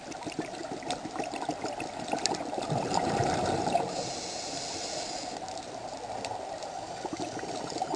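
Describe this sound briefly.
Scuba regulator breathing underwater.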